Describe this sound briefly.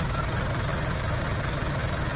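Deutz-Fahr tractor's diesel engine running steadily at a low, even rumble.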